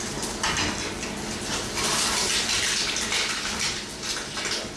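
Eggs frying in a nonstick pan: a steady sizzle with scattered crackles, and a metal utensil scraping and tapping against the pan.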